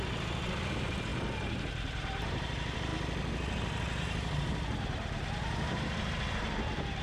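Motorcycle engine running as the bike rides slowly along a street, a steady low rumble with wind and road noise, stopping abruptly near the end.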